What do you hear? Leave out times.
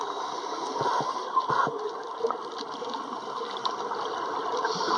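Underwater noise recorded by a waterproof compact camera on a scuba dive: a steady rush of water with several louder surges of a diver's exhaled bubbles.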